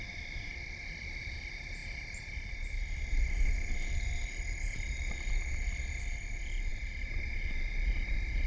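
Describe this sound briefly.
Evening insect chorus.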